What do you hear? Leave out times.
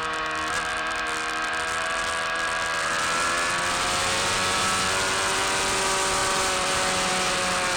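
Motorcycle engine at track speed heard from an onboard camera, its pitch rising and falling with throttle through the corners.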